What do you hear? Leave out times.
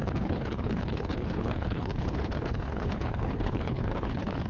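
Nitro Z19 bass boat under way at speed: a steady rush of wind on the microphone over the running outboard motor and the hull on the water.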